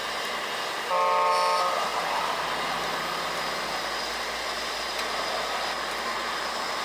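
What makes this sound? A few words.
vehicle horn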